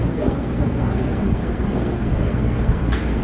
a small alley, Traffic Sound, Traditional Market, Zoom H4n + Rode NT4
New Taipei City, Taiwan